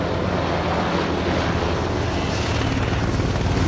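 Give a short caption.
Low-flying UH-60 Black Hawk–type military helicopter passing overhead.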